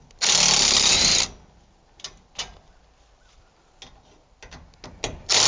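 Two loud rasping, scraping noises, each about a second long and roughly five seconds apart, with a few light clicks in between.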